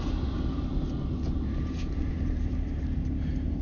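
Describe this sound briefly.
Steady low rumbling hum of a sci-fi spaceship interior ambience, even throughout, with a few faint clicks.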